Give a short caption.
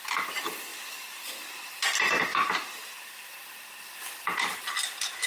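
Stovetop waffle pan on a gas burner giving short clusters of light metallic clicks and clatter.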